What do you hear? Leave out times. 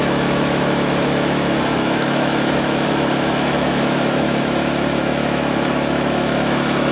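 Honda portable generator's small engine running at a steady speed.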